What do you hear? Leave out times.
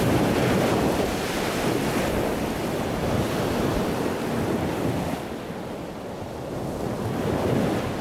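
Ocean surf breaking and washing on a sandy beach, mixed with wind buffeting the microphone.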